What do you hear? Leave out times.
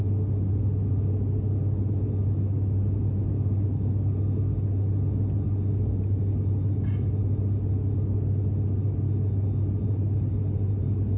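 Cabin noise of an ATR72-500 turboprop in cruise: the Pratt & Whitney PW127 engines and six-blade propellers give a loud, steady, low drone, heard from a window seat beside the engine.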